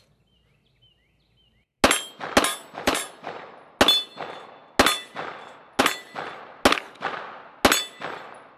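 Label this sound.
pistol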